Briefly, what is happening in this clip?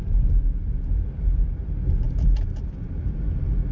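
Car interior while driving slowly on a city street: steady low rumble of the engine and tyres on the road, with a few scattered clicks.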